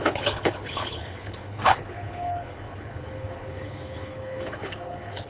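A hand moving soaked chickpeas and potato chunks around in water inside an aluminium pressure cooker: small wet splashes and dripping, with short clicks and one sharp knock about two seconds in.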